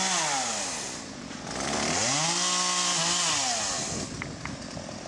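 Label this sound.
chainsaw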